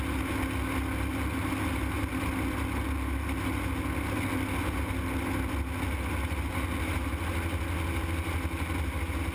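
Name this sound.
aircraft engine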